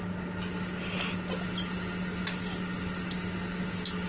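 Meat sizzling on a tabletop Korean barbecue grill plate over a steady low hum, with metal tongs clicking against the grill several times.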